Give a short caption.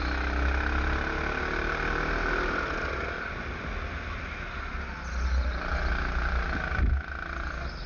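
Superkart engine heard from on board, its pitch rising and falling as the kart accelerates down the straights and backs off for corners, over a heavy low rumble. A few sharp knocks cut through.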